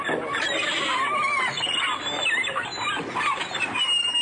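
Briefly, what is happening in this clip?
A flock of gulls calling, many overlapping cries rising and falling in pitch.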